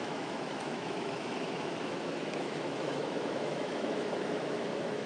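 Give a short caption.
Steady outdoor background noise, an even hiss and rumble without any single clear sound standing out.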